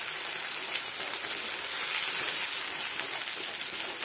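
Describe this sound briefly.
Hot caramelized sugar in a nonstick pan sizzling loudly as a cornflour-and-water slurry is poured in and stirred with a wooden spatula.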